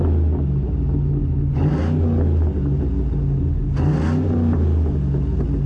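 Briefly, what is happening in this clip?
2004 Chevrolet SSR's 5.3-litre V8 revved from idle with four blips of the throttle, the last one the longest, settling back to a steady idle between them. Very loud.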